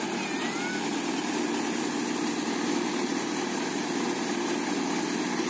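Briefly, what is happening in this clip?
Tractor-powered Leader wheat thresher running steadily under load, threshing wheat. The tractor engine and the spinning thresher drum and blower make one loud, unbroken drone.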